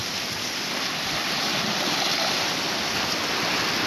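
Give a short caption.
Sea waves washing and breaking against shoreline rocks, a steady surf that swells and ebbs.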